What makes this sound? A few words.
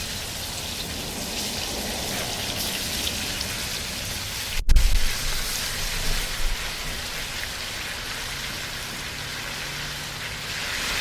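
frying chicken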